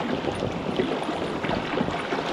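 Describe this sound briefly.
Fast-flowing river water rushing over rocks, a steady wash of noise.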